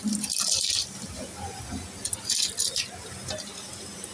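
Soaked rice scraped by hand out of a steel bowl into a pot of hot water. There are two short bursts of grains rattling against the steel and splashing into the water.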